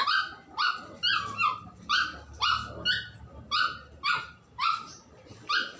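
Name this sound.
dog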